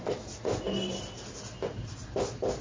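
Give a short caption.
Marker pen writing on a whiteboard.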